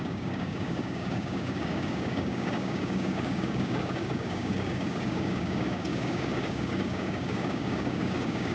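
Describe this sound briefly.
New Holland combine harvester running steadily while cutting wheat: a constant drone of its engine and the header and threshing machinery.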